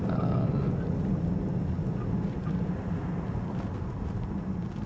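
Steady low hum of engine and road noise inside a moving car's cabin, fading slightly toward the end.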